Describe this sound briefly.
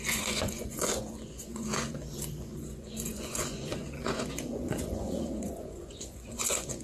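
Close-up eating sounds: pizza crust torn by hand and chewed.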